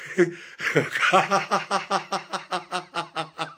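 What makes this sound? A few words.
laughter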